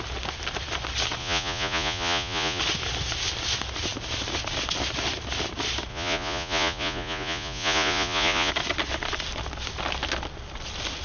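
Powdered deer mineral pouring out of a plastic bag onto bare dirt and leaf litter, a dense crackly hiss of small ticks, with the bag crinkling.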